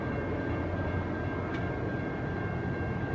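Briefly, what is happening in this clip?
Steady low rumble of a CSX intermodal freight train, with a thin, steady high-pitched whine over it.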